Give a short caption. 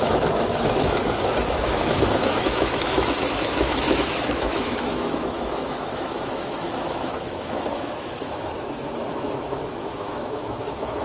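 H0-scale model train running on the layout's track.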